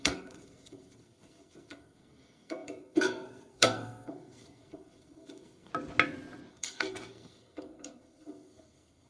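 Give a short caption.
Irregular metallic clinks, clicks and clatter of a folding hex key set and small steel guide blocks being handled against a bandsaw's upper blade guides and cast-iron table, as the guide-block set screws are loosened to swap the blocks. Each knock rings briefly.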